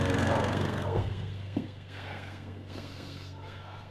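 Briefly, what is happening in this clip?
Lawn mower engine running steadily with a dog barking over it again and again.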